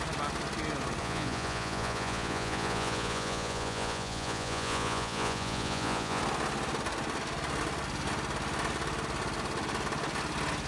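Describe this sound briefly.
Small engine of a farm machine running steadily at an even speed.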